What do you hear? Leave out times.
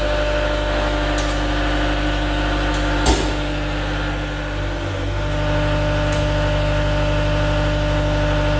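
Diesel engine of a CAT 279D3 compact track loader running at a steady idle.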